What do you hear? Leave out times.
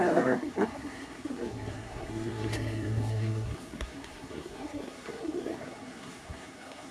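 Young puppies play-fighting, making small growls, whimpers and squeaky yips in short bursts.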